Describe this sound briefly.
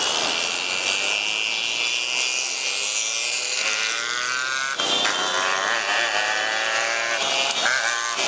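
Several motorcycle engines running at speed alongside the horse carts, with wind rushing past the microphone of a moving bike.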